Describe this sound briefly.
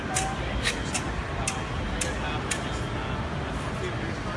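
Busy indoor hall ambience: a steady low rumble with distant, indistinct voices, and scattered sharp clicks throughout.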